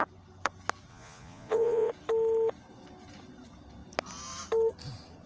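Phone ringback tone on a mobile's loudspeaker: the called phone is ringing and not yet answered. It goes as double rings ('ring-ring') about every three seconds, with faint clicks in between, and the last ring is cut short near the end.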